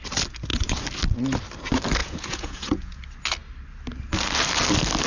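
Plastic packaging crinkling and crackling in irregular snaps as a compressed dog bed is unwrapped, then a steady rush of rustling for the last second and a half.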